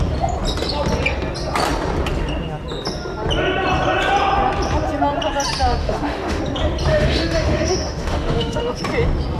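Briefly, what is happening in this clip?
Badminton rackets hitting shuttlecocks on several courts in a reverberant sports hall: sharp, irregular smacks throughout.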